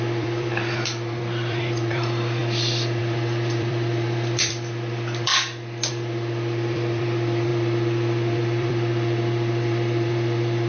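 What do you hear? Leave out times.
A steady low mechanical hum throughout.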